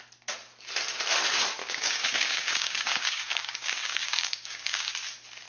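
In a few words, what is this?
paper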